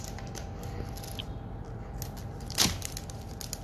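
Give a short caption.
A thin plastic foil wrapper from a toy blind packet crinkling and tearing as it is pulled open by hand.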